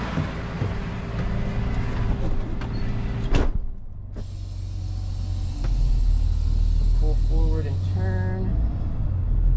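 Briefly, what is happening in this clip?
Kenworth T270 rollback tow truck's diesel engine running as the truck is driven forward.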